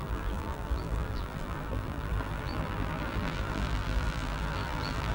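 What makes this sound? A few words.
vehicle engine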